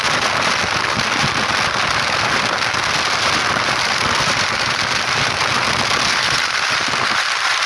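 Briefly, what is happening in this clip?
Passenger train running, heard from inside the carriage: a steady rush of wheel and wind noise.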